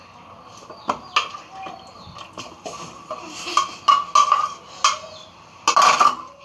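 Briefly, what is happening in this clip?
Scattered clinks and knocks of china plates and a steel spoon being handled on a counter.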